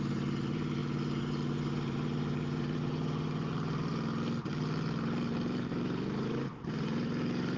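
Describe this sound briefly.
V8 muscle car engine held at high revs during a burnout, with the noise of spinning tyres.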